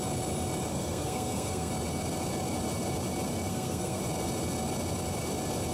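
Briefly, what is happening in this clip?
Steady cabin noise inside an Embraer ERJ145 regional jet: a constant rush and roar from its rear-mounted turbofan engines and the airflow, with thin steady whines over it.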